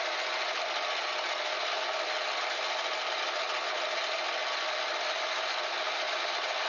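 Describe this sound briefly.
Metal lathe running steadily while its cutting tool turns down the diameter of a brass workpiece: an even, unchanging hiss with a faint steady whine in it.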